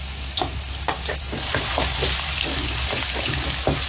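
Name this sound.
frying food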